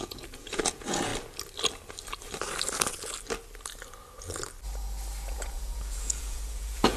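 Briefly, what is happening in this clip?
Close-up crunching and chewing of edible Ural clay that has been soaked in blue Uzbek clay.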